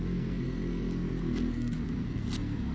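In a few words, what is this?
motorcycle engine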